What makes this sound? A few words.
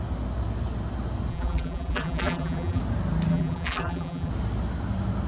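syringe handling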